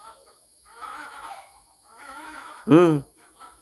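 Chickens calling faintly in the background, twice, about a second in and again just after two seconds, with a short spoken "mm" near three seconds.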